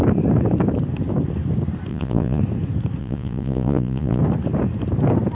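Wind buffeting a phone's microphone: a loud, gusting low rumble.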